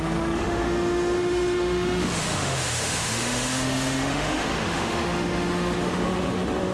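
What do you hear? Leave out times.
Small boat's outboard motor running close by, its engine note dipping and rising a few times.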